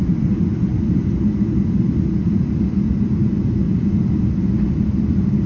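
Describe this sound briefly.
Inside the cabin of a Boeing 777-300ER, its GE90 engines and the airframe give a steady low rumble.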